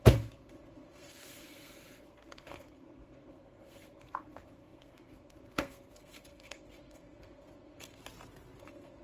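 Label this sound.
parcel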